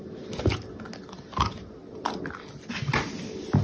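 A miniature schnauzer chewing a long-lasting chew treat: a run of irregular sharp clicks and crunches, about seven in four seconds, as its teeth work the treat.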